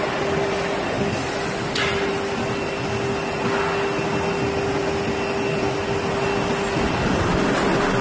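Woodworking factory machinery running: a steady mechanical hum with a constant mid-pitched whine, and one sharp click about two seconds in.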